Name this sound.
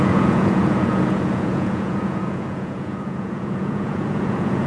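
ship engine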